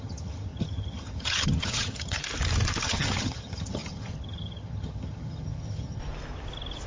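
Sawn hardwood log rounds being shifted and dropped by hand. A cluster of wooden knocks and scraping comes about one and a half seconds in and lasts under two seconds, with a couple of sharp knocks near its end. Short bird chirps are heard now and then.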